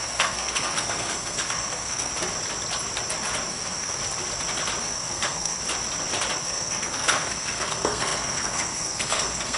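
Crickets or other night insects trilling in a steady, high chorus, with scattered faint clicks.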